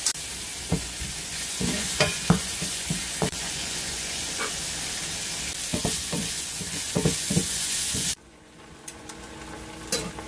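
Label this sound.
frying pan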